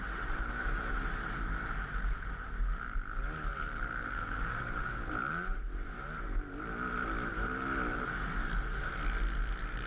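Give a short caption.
Motocross bike engine revving hard as it races over a rough dirt track, its pitch climbing and dropping again and again through the gears, with short throttle-offs a few times, heard from a helmet-mounted camera.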